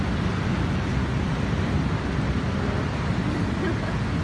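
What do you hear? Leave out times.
A steady, loud rushing noise with no clear pitch or rhythm.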